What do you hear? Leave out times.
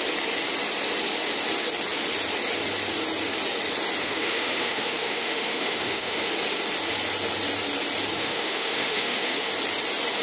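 Sliced tomatoes, onions and chillies frying in a non-stick wok, giving a steady sizzle.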